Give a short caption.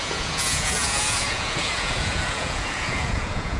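Town-centre street traffic: a steady noise of vehicles.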